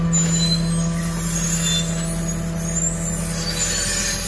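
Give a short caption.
Rear-loading Garwood compactor garbage truck at work. Its engine drones steadily under hydraulic load.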